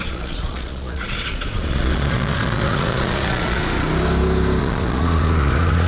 沿海公路312號, Linbian Township, Pingtung County - Late night street
Night outside the convenience store, Late night street, Traffic sound, Seafood Restaurant Vendor, Bird cry
Binaural recordings, Sony PCM D100+ Soundman OKM II